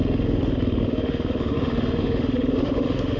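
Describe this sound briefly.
Dirt bike engine running under way on a rocky trail, its pitch rising and falling repeatedly as the throttle opens and closes.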